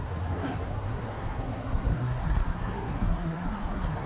Boulder, CO, USA - Gas Station